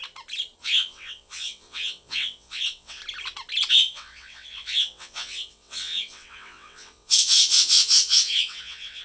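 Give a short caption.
Pet budgerigars chattering in their cage, with a steady stream of quick short chirps and warbles.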